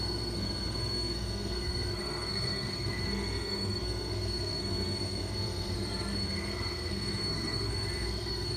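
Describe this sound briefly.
CNC milling machine engraving an aluminium block under coolant: the spindle runs with a steady high whine.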